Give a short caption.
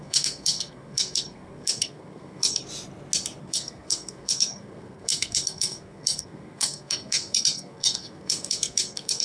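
Typing on a Mechboards PocketType, a pocket-sized mechanical keyboard.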